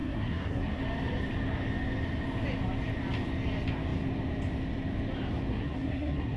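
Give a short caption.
Steady rumble of an MTR metro train running at speed, heard from inside the carriage: wheels on rail under a constant motor hum.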